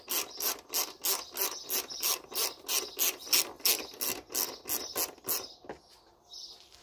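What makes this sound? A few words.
ratchet wrench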